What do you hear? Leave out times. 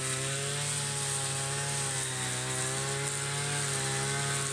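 Petrol brush cutter engine running steadily while cutting tall grass and weeds, its pitch wavering gently up and down as the load changes.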